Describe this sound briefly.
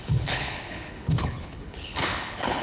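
Badminton rally.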